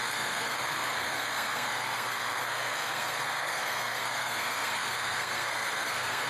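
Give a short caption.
HO scale model freight train rolling past on the layout track: a steady rolling hiss of wheels on rail.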